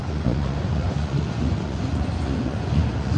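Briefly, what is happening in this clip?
Double-stack intermodal freight train's container well cars rolling past, a loud, steady low rumble of steel wheels on the rails.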